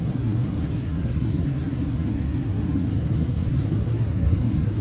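A steady low rumble with a continuous, even hum, like a motor running.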